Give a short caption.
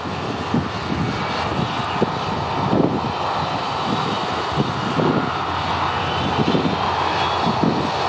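Handley Page Victor K2's four Rolls-Royce Conway turbofan engines running steadily with a high whine as the jet taxies slowly.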